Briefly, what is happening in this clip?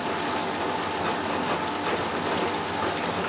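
A 1964 Miele Automatic 416 front-loading washing machine tumbling a sudsy load of whites, with water sloshing and rushing in the drum.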